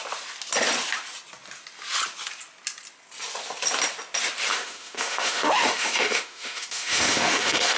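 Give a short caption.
Irregular rustling, clicks and light clatter of belongings being handled and packed into a bag.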